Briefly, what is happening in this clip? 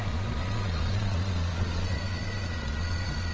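A heavy machine's engine running at a steady pitch, with a thin high whine over its low drone.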